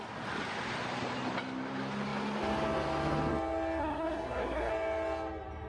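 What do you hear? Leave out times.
CSX freight train's GE diesel locomotives passing with a low engine rumble while the lead unit's horn sounds a chord in several long blasts and one short blast.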